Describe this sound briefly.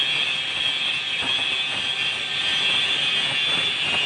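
Angle grinder's spinning disc grinding against metal: a steady high-pitched whine over a grinding hiss.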